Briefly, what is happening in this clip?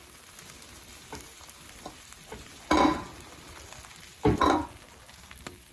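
Perforated metal spatula stirring and scraping melting jaggery in ghee around a wok, with a sizzle.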